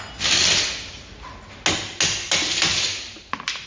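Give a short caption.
Metal tool clinks and scrapes as a bolt-type ball-joint separator and a wrench are handled and fitted to a front control-arm ball joint.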